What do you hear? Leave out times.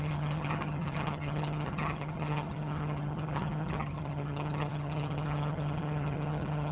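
Engine of an off-road side-by-side UTV running as it drives a bumpy dirt trail.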